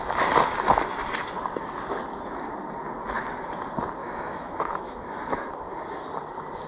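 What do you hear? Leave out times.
Footsteps on loose, steep forest ground, with dry leaves and twigs crackling underfoot, in irregular steps.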